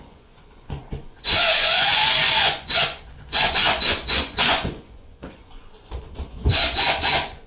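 Cordless drill with a Phillips bit driving screws through an oak pallet-wood block into the wall. It runs once for about a second with its motor pitch rising and falling under load, then gives two series of short trigger bursts as the screws are tightened down.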